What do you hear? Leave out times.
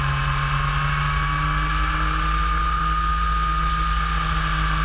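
Motorcycle engine running at steady revs under way, its note holding nearly constant over a low rumble.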